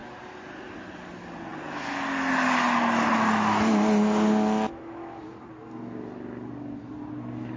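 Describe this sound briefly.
Rally cars at racing speed.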